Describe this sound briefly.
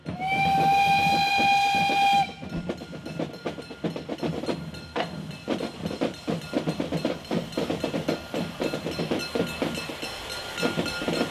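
Narrow-gauge Brigadelok steam locomotives.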